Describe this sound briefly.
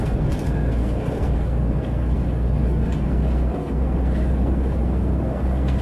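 Scania N94UD double-decker bus under way, heard from inside the saloon: the diesel engine and road noise make a steady drone.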